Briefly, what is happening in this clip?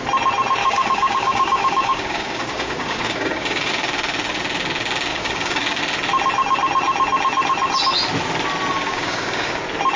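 Smartphone ringing for an incoming call.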